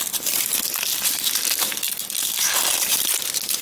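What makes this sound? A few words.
foil wrapper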